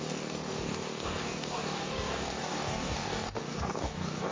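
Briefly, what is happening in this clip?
Motorcycle engine running steadily while riding, with wind rumbling on the microphone.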